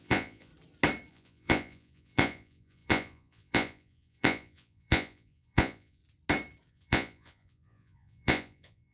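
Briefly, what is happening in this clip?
Hand hammer forging a red-hot piece of bearing steel on a small steel post anvil.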